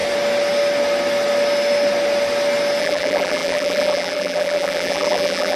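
Vacuum cleaner running steadily as its floor head is pushed over a carpet: a constant whine over a rush of air, cutting in suddenly from silence at the start.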